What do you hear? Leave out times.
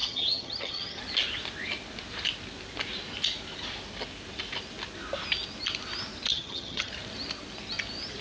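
A person chewing mouthfuls of rice and fried fish, with many irregular wet mouth clicks and smacks.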